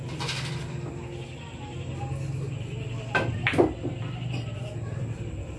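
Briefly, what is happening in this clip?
A pool shot.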